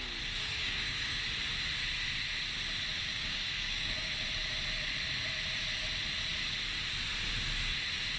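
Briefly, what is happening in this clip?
Steady wind rush over the camera while riding a Suzuki DR-Z single-cylinder motorcycle at cruising speed, with the engine running steadily underneath.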